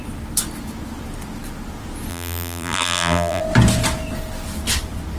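Sparse handling noises from working wires and small tools by hand: a light click about half a second in, a louder rustle and knock about two and a half seconds in followed by a faint thin tone for about a second and a half, then a few more light clicks.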